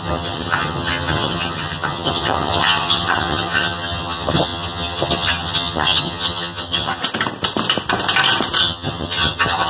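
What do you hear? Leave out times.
Battered chicken pieces deep-frying in a kadai of hot oil: an irregular crackle and spatter of small pops from the bubbling oil.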